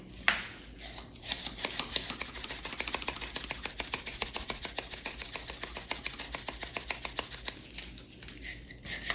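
Steel lineman's pliers worked rapidly open and shut with valve grinding compound packed in the pivot, making a fast gritty grinding of several strokes a second. This is the pivot being lapped so that stiff new pliers will open and close freely. Near the end comes a short high squeal.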